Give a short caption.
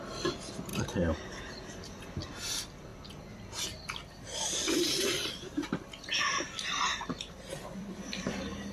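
Eating at a table: scattered sharp clinks of cutlery against dishes, with wet mouth sounds of chewing.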